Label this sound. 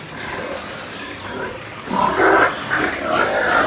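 pig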